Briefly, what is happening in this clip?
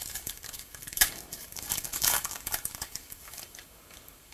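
Foil wrapper of a trading-card pack being torn open and crinkled by hand.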